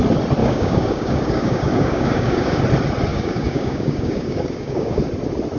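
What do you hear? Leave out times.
Rough storm surf breaking and washing up the beach, mixed with wind buffeting the microphone.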